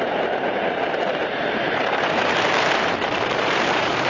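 Loud, steady rush of engine and propeller wind through the open door of a small high-wing jump plane in flight, turning hissier about halfway through as the wind hits the microphone harder at the doorway.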